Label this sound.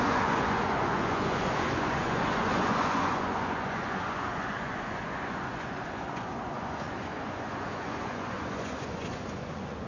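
road traffic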